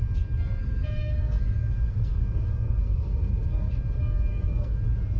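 Ride-on miniature train, a scale model of the Yufuin no Mori 72 series, running slowly along its narrow-gauge track up to a platform: a steady low rumble of the car on the rails.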